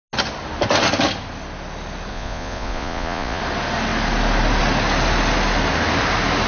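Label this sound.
vehicle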